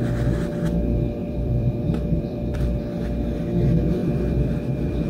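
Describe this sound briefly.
Paintbrush loaded with paint stroking across a canvas.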